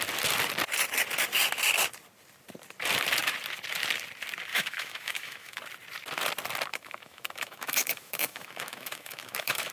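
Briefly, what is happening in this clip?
Gift-wrapping paper crinkling and rustling in irregular bursts as it is folded and handled, with a few short sharp rips of sticky tape.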